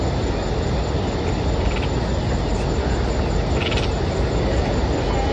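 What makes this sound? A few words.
outdoor ambience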